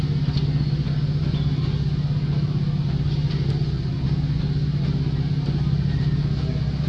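A motor running steadily at idle: an even low hum with faint light ticks above it.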